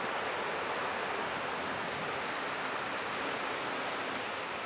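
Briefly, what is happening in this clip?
Ocean surf washing up on a sandy beach: a steady rushing hiss of small waves running over the sand.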